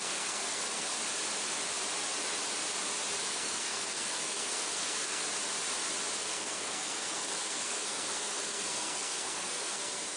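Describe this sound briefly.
Cold spray gun running: a loud, steady hiss of heated compressed air at 140 psi carrying silicon carbide powder out of the nozzle at supersonic speed.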